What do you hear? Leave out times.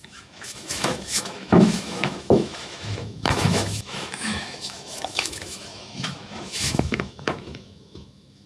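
A string of about ten sharp, irregular cracks and knocks from the man's body as his back and shoulders are twisted and stretched by hand.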